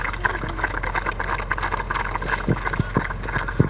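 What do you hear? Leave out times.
Applause: a steady patter of many hands clapping, with a low electrical hum underneath.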